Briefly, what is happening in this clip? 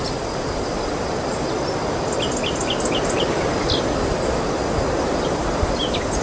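Outdoor ambience of an open barley field: a steady hiss.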